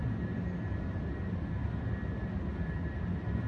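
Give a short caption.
Washington Metro 7000-series subway train approaching and pulling into an underground station.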